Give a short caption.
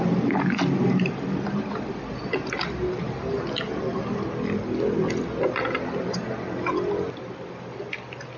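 A person eating rice and fried smashed chicken (ayam geprek) by hand, close to a clip-on microphone: soft chewing with irregular sharp, wet mouth clicks and lip smacks.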